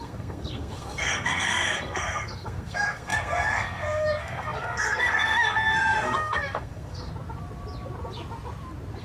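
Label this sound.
rooster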